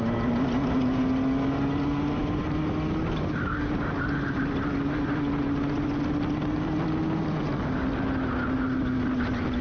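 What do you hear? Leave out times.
Club 100 racing kart's two-stroke engine at full throttle, heard on board.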